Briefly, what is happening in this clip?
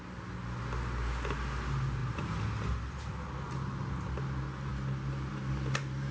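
A steady low mechanical hum, with a few sharp clicks as the plastic housing of a blender base is handled.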